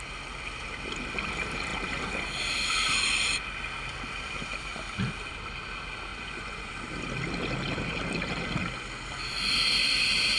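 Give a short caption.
Scuba diver breathing through an open-circuit regulator underwater.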